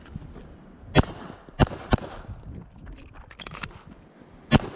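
Glock 44 .22 LR pistol firing: one shot about a second in, then two quick shots, a pause with faint metallic clicks of a magazine reload, and two more quick shots near the end.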